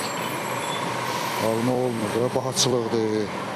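Road traffic on a city street, with a sudden hiss about a quarter second in that fades away over the next second or so. A voice speaks through the middle of the stretch.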